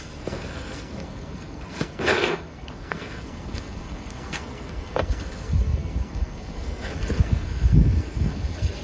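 Gravel roof chippings and broken insulation scooped with a plastic dustpan and tipped into a plastic bin: scraping and scattered clicks of stones, with a short rattling pour about two seconds in.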